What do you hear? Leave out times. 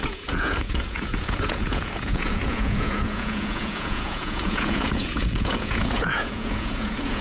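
Mountain bike descending a rough, rocky dirt trail: tyres on dirt with the bike knocking and rattling over bumps and drops.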